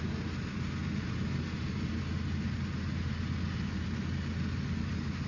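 Evektor SportStar's Rotax 912 engine and propeller droning steadily in cruising flight, heard inside the cockpit with a steady hiss of air noise over the low engine note.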